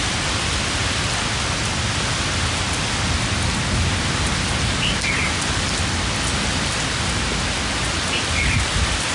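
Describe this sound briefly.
Steady rain falling on surfaces outdoors.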